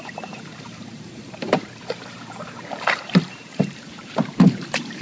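Aluminium or fibreglass canoe being paddled in to the landing: a series of sharp knocks and bumps of paddle and hull, the loudest about four and a half seconds in.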